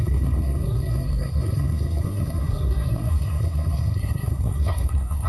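A rooster begins crowing near the end, a loud call with a strong pitched ring, over a steady low rumble.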